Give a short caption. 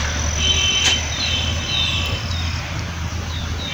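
Small birds chirping.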